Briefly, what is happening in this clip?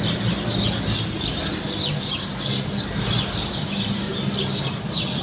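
Many small birds chirping, with short high chirps overlapping irregularly throughout. A steady low hum runs underneath.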